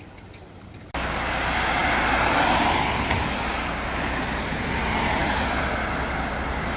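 Road traffic on a highway: a steady rush of passing-car noise that starts abruptly about a second in, after a quieter stretch with a few faint clicks.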